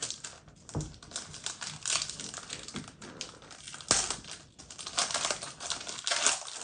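Foil wrapper of a Pokémon VStar Universe booster pack crinkling and rustling in the hands as it is opened, with many small crackles and a sharper one about halfway through.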